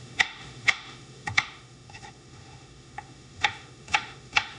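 Dull kitchen knife chopping green pepper on a cutting board: about seven sharp knocks, roughly half a second apart, with a pause of over a second in the middle.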